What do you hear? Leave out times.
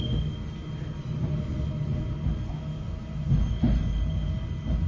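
Narrow-gauge electric railcar running, heard from inside the car: a steady low rumble of the wheels on the track.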